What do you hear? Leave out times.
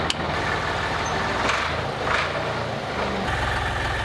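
Ford farm tractor's engine running while it tows a livestock trailer, a steady low engine note that shifts speed a few times, with a few light clicks.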